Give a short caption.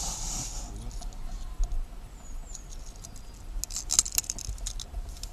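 Light water splashes and drips with scattered small clicks and knocks as a pike is handled at the side of a canoe.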